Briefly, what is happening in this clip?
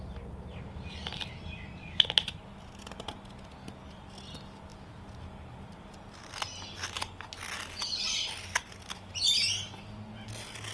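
Steel hook knife slicing shavings out of the bowl of a spalted birch spoon.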